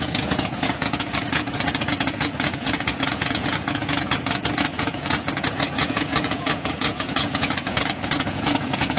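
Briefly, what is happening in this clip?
Drag-racing V8 engines at full throttle: revving hard with repeated pitch steps from gear changes, a stretch of broad rushing noise and a long falling tone as one runs off.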